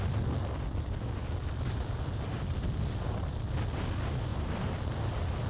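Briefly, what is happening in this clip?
Wind buffeting the microphone with a steady heavy rumble while windfoiling across the water, over a hiss of rushing water with a few brief brighter splashes.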